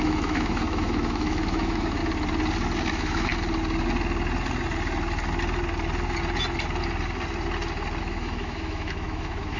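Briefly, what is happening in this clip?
Massey Ferguson 241 DI tractor's three-cylinder diesel engine running steadily under load as it pulls a disc plough through grassy soil.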